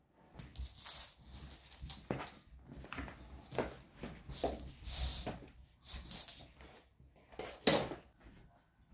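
Bedding fabric rustling and swishing in irregular bursts as a quilt and bedspread are shaken out and spread over a bed, with the loudest swish near the end.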